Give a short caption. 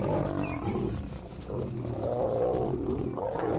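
Lions fighting: lionesses and a male lion growling and roaring in a rough, continuous run that swells and eases several times.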